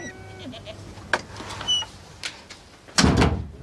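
A sheep bleats once, the call ending just after the start. A little over three seconds in, a door shuts with a loud thud.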